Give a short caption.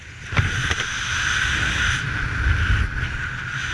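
Wind rushing over a skydiver's helmet-mounted camera, a steady rumbling buffet on the microphone.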